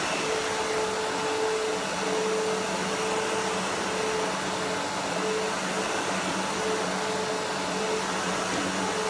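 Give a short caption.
Sebo Automatic X1 upright vacuum cleaner running steadily as it is pushed back and forth over a short-pile rug, a dense steady rushing noise with a motor hum underneath that swells and fades.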